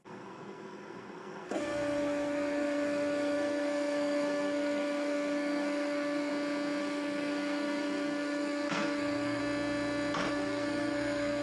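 Two-post vehicle lift's electric hydraulic pump motor running with a steady hum as it raises the lift. It starts about two seconds in, and three sharp clicks come in the last few seconds.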